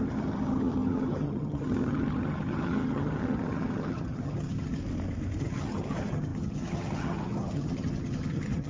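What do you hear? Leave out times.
Husqvarna 701's single-cylinder four-stroke engine running under way, its note rising and falling with throttle and gear changes.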